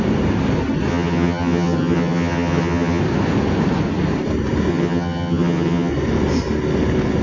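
Motorcycle riding along at road speed: a steady engine drone buried in heavy wind rush on the microphone.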